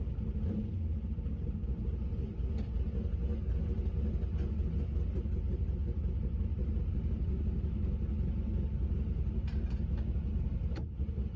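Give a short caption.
1932 Ford coupe hot rod's engine, fed by a 750 Holley Brawler carburettor, running steadily and loud at a standstill while the carburettor is being tuned, heard from inside the cabin.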